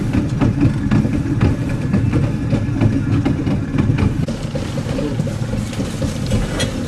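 A small boat's engine running steadily, heard from on board.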